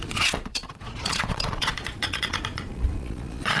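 Two metal Beyblade spinning tops clashing and scraping against each other in a plastic stadium: a sharp clack about half a second in, then a run of quick rattling clicks through the middle, and a short rush of noise near the end.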